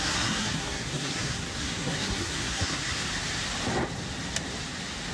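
Storm noise: a loud, steady rush of heavy rain and gusting wind on a phone's microphone, starting suddenly just after the start.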